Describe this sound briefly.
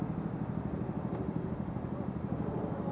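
Road traffic with a steady low engine hum, heard from a cyclist's helmet camera.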